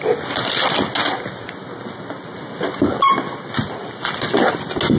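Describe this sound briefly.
Small dog chomping a rubber squeaky toy, setting off clusters of quick squeaks again and again, between stretches of scrabbling and clicking on a hardwood floor.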